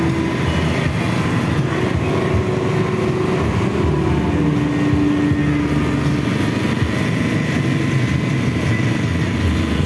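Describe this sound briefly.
Motorized outrigger boat (bangka) engine running steadily while under way, mixed with the rush of water splashing off the outrigger float.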